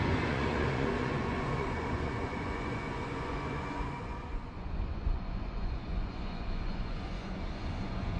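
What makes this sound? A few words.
train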